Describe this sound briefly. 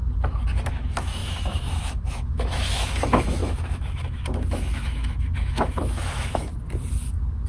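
Pages of a large hardcover art book being turned by hand: several paper swishes and rustles as the big sheets are lifted and laid over, with the hand sliding across the paper, over a steady low hum.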